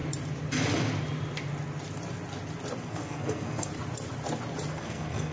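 Steel spoon beating thin besan (gram flour) batter in a glass bowl: repeated light clicks of the spoon against the glass, with a louder knock about half a second in.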